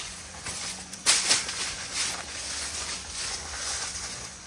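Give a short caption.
Footsteps and rustling on a dry leaf-litter path through bamboo and chain-link fencing.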